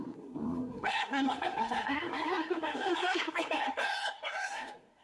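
Spotted hyena calling: a rapid string of short, arched cries that rise and fall in pitch. They start low, then turn higher, louder and faster from about half a second in, with a stuttering, giggle-like run in the middle, and die away near the end.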